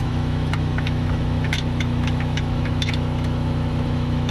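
Ratcheting wrench clicking in short, irregular runs as a steering rack mounting bolt is turned, over a steady engine hum.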